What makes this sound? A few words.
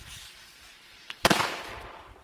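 firecracker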